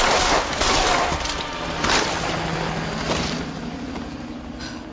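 Heavy automatic gunfire: rapid volleys of shots over the first second or so, one more shot about two seconds in, then the firing fades away.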